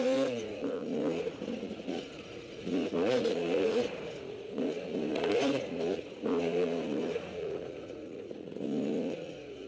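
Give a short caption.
Dirt bike engine revving up and dropping back again and again as the throttle is worked, with knocks and clatter from the bike jolting over the rough trail.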